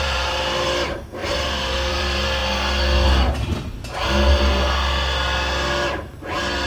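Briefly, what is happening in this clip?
JMC iHSV57 100-watt servo motor turning the Taig CNC mill's 20 TPI leadscrew at about 4000 RPM (200 inches per minute), driving the table back and forth.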